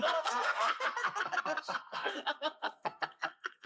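Several people laughing together in rapid, overlapping bursts, trailing off toward the end.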